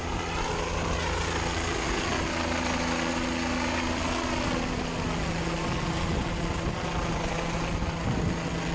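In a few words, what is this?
helicopter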